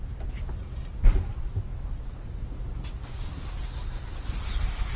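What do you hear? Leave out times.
Outdoor deck cleaning: scattered knocks and taps on wet wooden boards, flip-flop footsteps, and a couple of spells of stiff bristles scrubbing over a low steady rumble.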